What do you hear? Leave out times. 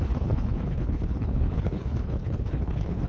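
Wind buffeting hard on the microphone while a Kawasaki Ninja 250 is ridden at road speed, with its parallel-twin engine running underneath.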